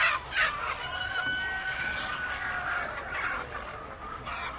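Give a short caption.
A flock of broiler parent-stock chickens: roosters crow repeatedly over hens clucking, with calls that bend and fall in pitch. A few sharp knocks sound in between.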